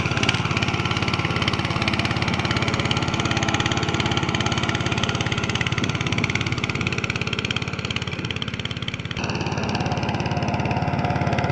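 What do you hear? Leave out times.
Motor Sich MB-9E walk-behind tractor's engine running steadily under load while it pulls a drag harrow.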